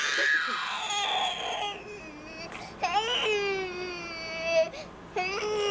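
Six-month-old baby crying in long wails: a loud first cry that falls in pitch, a second wail about two and a half seconds in, and a third starting near the end.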